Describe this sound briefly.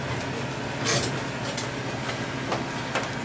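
Hand tool scraping and chipping old tar sound-deadening material off a steel car floor pan.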